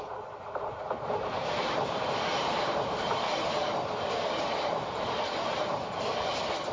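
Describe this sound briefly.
Series 400 Tsubasa mini-shinkansen train passing close by on curved track.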